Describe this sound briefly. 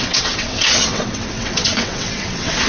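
Cardboard shipping box and its packing being handled: scattered rustles, scrapes and sharp taps as taped-down packing is pulled loose and the contents lifted out.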